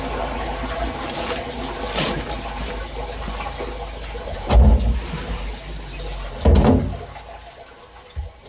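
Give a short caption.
Waste water from a toilet flush gushing out of the soil pipe into an open drain inspection chamber.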